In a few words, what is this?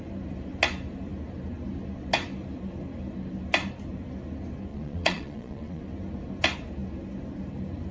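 metronome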